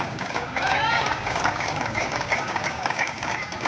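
Shouting voices, loudest about a second in, over quick scuffing footsteps on the dirt court during a kabaddi raid.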